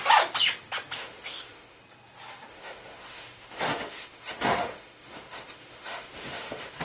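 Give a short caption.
Irregular handling noises: knocks, clicks and scrapes from hand work with tools and parts.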